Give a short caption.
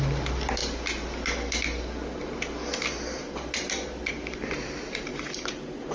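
Irregular sharp clicks and small snaps of a plastic Beyblade launcher being handled as a loose gear is pushed back into it from the side.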